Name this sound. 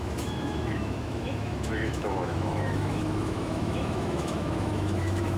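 bus engine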